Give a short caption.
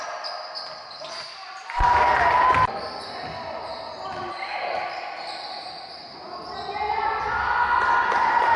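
Basketball dribbling on a gym floor, with players' shouts echoing in a large sports hall. There are several short loud bursts.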